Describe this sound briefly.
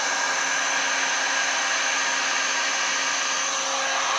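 Heat gun with a flat spreader nozzle blowing hot air across wet poured epoxy resin: a steady rush of air with a constant motor hum.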